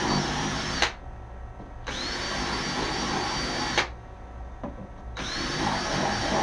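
Cordless drill boring holes into a plate, run in three bursts of about two seconds each. Each burst starts with a quick rising whine, holds a steady high whine and then cuts off.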